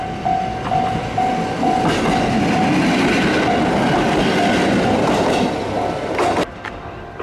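Diesel railcar passing on the line with wheels clattering and engine running, loudest for a few seconds, over a level-crossing bell dinging about three times a second. Both stop suddenly about six seconds in.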